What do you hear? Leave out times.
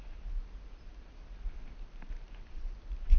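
Fast, flood-swollen creek water rushing around a kayak, with a steady low rumble of wind on the microphone.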